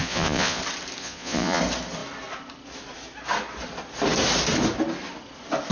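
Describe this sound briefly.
Plastic wrap and cardboard packing boxes rustling and crinkling as they are handled and rummaged through, with occasional knocks.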